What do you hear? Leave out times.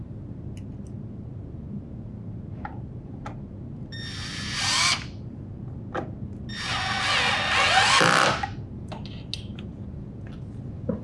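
Cordless drill driver with a Phillips bit driving in Phillips head screws to secure a refrigerator's plastic hinge cover, in three short runs that each get louder before stopping as the screw seats. Before that, light clicks and taps of the plastic cover being fitted into place.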